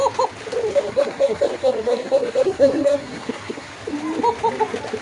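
Domestic pigeon cooing: a fast run of short, arched notes, about five a second, easing off for about a second past the middle and then resuming more sparsely.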